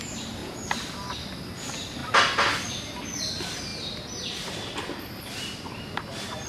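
Birds calling: a series of high, falling whistled notes, several in the second half. A short noisy burst about two seconds in is the loudest sound.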